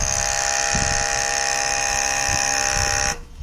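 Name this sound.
air compressor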